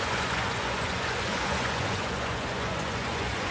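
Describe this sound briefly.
Small ocean waves breaking and washing in over volcanic rocks at the shoreline, the surf swelling and ebbing.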